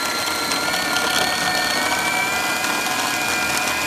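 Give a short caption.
Food processor motor running steadily with a high whine, its blade mixing raw lamb mince with spices, onion and herbs into a thick kebab paste.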